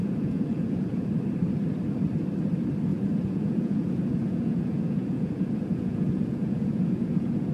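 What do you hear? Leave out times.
Steady cabin noise of an Airbus A320 climbing out after takeoff, heard from a seat over the wing. The jet engines and rushing airflow make a deep, even rumble, with a faint steady hum above it.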